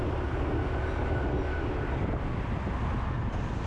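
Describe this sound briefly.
Motorbike riding steadily along a road: a constant low rumble of engine and road noise with wind on the microphone.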